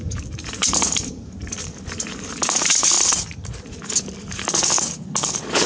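Russian 1- to 10-ruble coins poured from a plastic jug into a galvanized metal bucket of coins, clinking and jingling as they land on the pile. The coins come in spurts about every second, with short pauses between.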